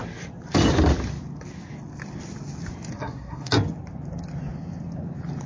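Knocks and thumps of a landing net holding a bass against a metal boat as the net is brought aboard and handled: a loud double thump about half a second in, a sharp knock about three and a half seconds in, and a few lighter clicks.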